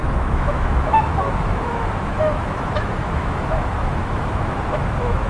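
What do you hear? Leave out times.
Waterfowl calling: a few short, pitched calls scattered through.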